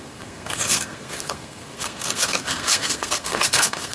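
Card-stock paper pieces being handled and slid into a paper pocket: a faint rustle about a second in, then a run of short, crisp paper clicks and scrapes of card against card.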